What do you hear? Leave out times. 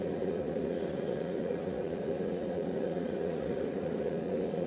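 Forge running with a steady rushing noise while a 1084 high-carbon steel knife blade heats inside it toward its hardening temperature.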